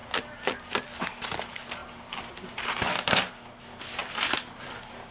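Plastic bubble wrap and packing tape crinkling and crackling as hands pull and tear them off a cardboard box, in a quick run of short crackles that thickens a little after halfway.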